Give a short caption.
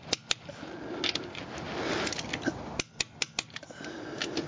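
Cordless impact wrench run in four short bursts, spinning wheel bolts into an alloy wheel. Later, a torque wrench clicks repeatedly as the wheel bolts are tightened to their set torque.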